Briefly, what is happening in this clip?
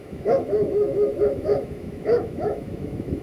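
A dog barking repeatedly in short barks.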